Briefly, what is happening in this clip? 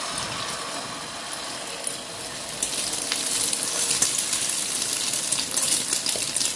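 Beaten egg mixture hitting a hot iron tawa greased with desi ghee and frying.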